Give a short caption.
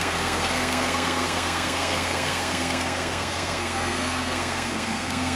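Farm tractor's diesel engine running steadily while it drags a loaded log trailer through deep mud.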